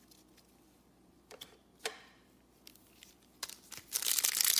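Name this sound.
card pack wrapper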